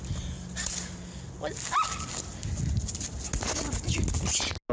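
Claw hammer striking smartphones on concrete, sharp blows about once a second, with a person's voice between them. About four and a half seconds in, a loud steady censor beep cuts in.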